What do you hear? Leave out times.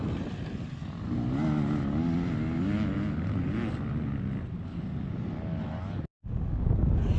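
Motocross dirt bikes revving hard on a dirt track, the engine note rising and falling again and again as riders pass and take a jump.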